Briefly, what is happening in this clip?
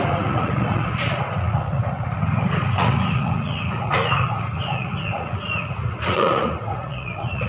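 Workshop sounds over a steady low hum: scattered knocks and taps of boards being handled on a wooden frame.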